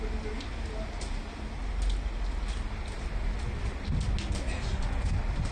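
Open-air ambience: wind rumbling on the microphone, swelling near the end, with faint distant voices in the background.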